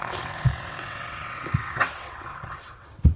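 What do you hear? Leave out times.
A coiled-spring door stop being pawed and bitten by a puppy.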